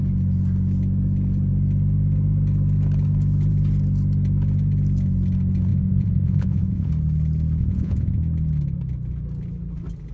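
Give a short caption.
Jeep Wrangler engine running as the vehicle drives, its pitch shifting up and down in steps with the throttle.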